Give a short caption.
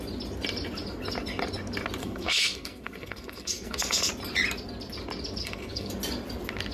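Caged ringneck parakeets calling.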